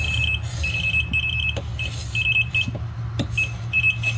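A Kaiweets pen-type voltage tester beeping in non-contact voltage mode as it senses live AC voltage in the plugged-in cord. Its high-pitched pips come quickly in uneven clusters, several a second, breaking off and starting again.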